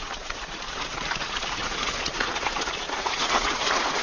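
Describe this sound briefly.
Gravel being dragged.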